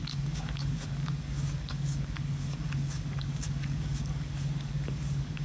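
A cat licking a person's fingers: faint, irregular little wet rasping ticks, several a second, over a steady low hum.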